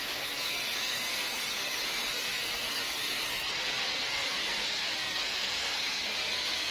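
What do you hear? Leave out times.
Homemade band sawmill running steadily, its blade cutting lengthwise through a teak beam with an even, unbroken hiss.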